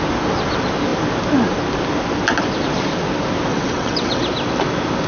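Steady outdoor background hiss with a few faint, short high chirps from birds. About two and a half seconds in, a single sharp click.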